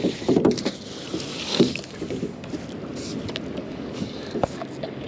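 Choppy river water slapping against a small boat's hull, with wind on the microphone, a few knocks and clatters in the first two seconds and one sharp knock near the end.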